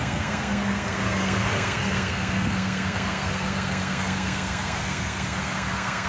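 Steady traffic noise from a highway, with a low, steady hum running through it.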